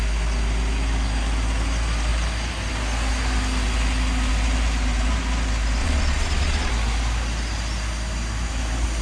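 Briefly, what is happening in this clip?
Wheeled excavator's diesel engine running under load while it digs, its pitch shifting up and down as the boom and bucket work.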